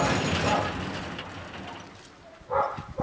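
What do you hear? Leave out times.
Black-and-tan guard dog on a lead barking aggressively: about eight short, sharp barks in three bursts.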